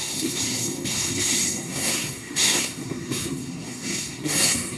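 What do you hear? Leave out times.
Trenitalia regional passenger train of coaches running through the station. The wheels rumble on the rails, and a high screeching hiss from the running gear rises and falls in several surges.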